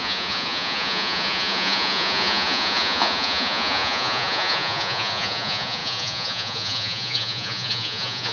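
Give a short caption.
Water pouring from a PVC pipe and splashing into a pond: a steady rushing splash that swells and eases. A low hum runs underneath.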